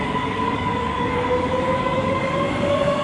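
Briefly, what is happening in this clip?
Øresundståg electric multiple-unit train pulling away from the platform.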